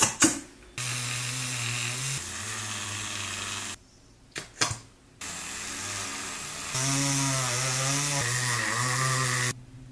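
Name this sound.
power tool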